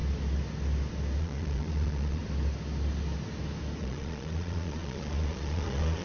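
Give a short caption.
Low, steady engine rumble of an idling vehicle, wavering a little in level, with a faint hiss of outdoor noise above it.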